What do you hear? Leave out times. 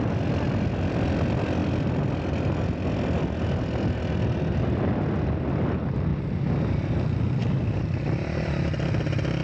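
Motorcycle engine running as the bike is ridden, its pitch rising slowly, over a steady rushing noise.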